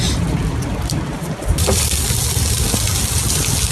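Bacon rashers sizzling in a wire grill basket over campfire embers. The hiss comes in suddenly a little under two seconds in, with a few crackles from the fire.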